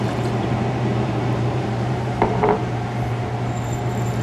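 Steady hum of a commercial kitchen's ventilation fan, with a brief pitched sound about two and a half seconds in.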